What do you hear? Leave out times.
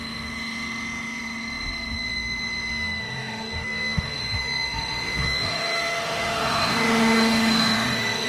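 Radio-controlled scale Gazelle model helicopter with a fenestron tail rotor in flight: a steady high whine from its rotors and drive. It grows louder.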